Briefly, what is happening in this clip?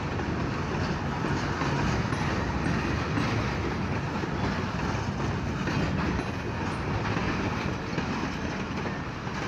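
Freight train of steel hopper wagons rolling past at close range.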